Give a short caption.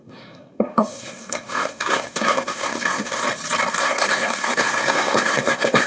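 Wooden pestle pounding and grinding a wet onion-garlic and spice paste in a clay mortar (kunda). A few separate knocks come first.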